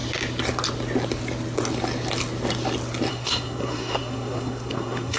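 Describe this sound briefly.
Close-up chewing of fried, battered seafood.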